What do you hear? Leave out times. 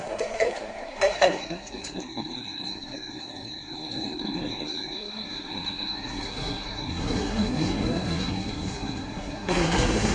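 BKM 802E tram rolling along the track, heard from inside the passenger cabin.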